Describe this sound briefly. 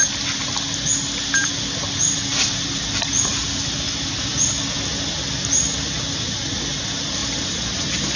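Outdoor ambience: a steady high-pitched drone throughout.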